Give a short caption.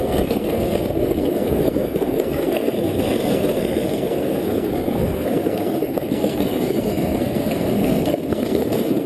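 Towed sled sliding and scraping over packed, icy snow at speed: a steady, loud scraping rumble.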